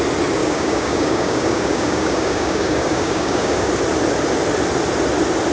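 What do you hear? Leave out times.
Loud, steady rush of a muddy river pouring over a concrete weir, an even unbroken noise of falling and churning water.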